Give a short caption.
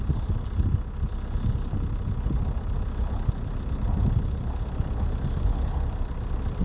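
Nuclear icebreaker Taymyr pushing through sea ice: a steady low rumble with irregular low thumps and a faint machinery hum.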